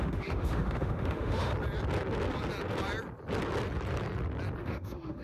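Wind buffeting the microphone: a loud, gusty low rumble that largely covers a man's voice.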